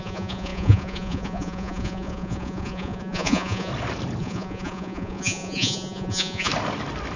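Water splashing as a young macaque drops into a concrete tank about three and a half seconds in. Near the end come loud, high-pitched shrill squeals that bend up and down, from a macaque.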